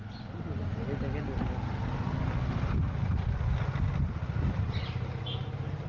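Women's voices talking faintly in the background over a steady low rumble.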